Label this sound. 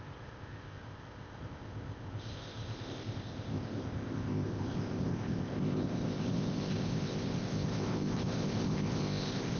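train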